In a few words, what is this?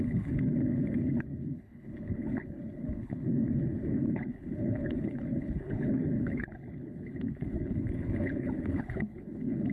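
underwater water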